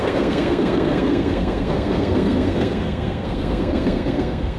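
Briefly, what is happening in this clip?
Freight cars rolling by close, a steady loud rumble with the clickety-clack of wheels over rail joints.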